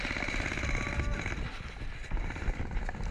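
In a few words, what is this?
airsoft gun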